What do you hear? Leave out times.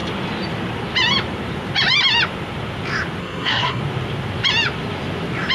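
Laughing gull calling.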